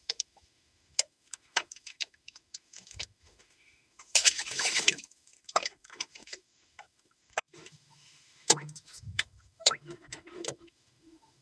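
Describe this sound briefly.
Water splashing and sloshing in a boat's water-filled fish box.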